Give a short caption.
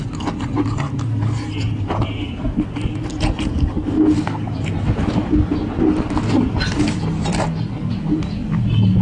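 Eating sounds: a metal spoon clinking and scraping on the dishes while food is chewed.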